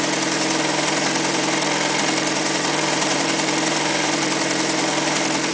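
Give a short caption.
Early-1960s Mitsubishi MAZ4 all-metal sewing machine running steadily, stitching through fabric.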